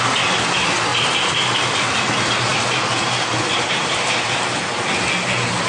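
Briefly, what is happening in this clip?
O-scale three-rail model trains running: the wheels rolling and rattling over the metal track, with the locomotive motors whirring.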